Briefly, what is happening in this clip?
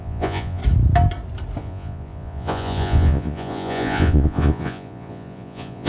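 Metal spoon scraping and clinking against an aluminium pot as fish pieces are turned through thick masala, in irregular clinks and scrapes with a couple of dull low knocks.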